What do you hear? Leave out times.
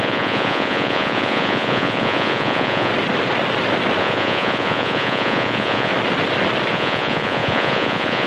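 Storm effect on an old film soundtrack.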